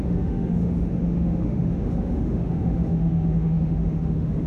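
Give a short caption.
Airbus A320 cabin noise in flight: the steady rumble and rush of engines and airflow.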